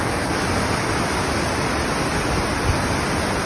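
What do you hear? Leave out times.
Mountain creek cascading over boulders: whitewater rushing loudly and steadily.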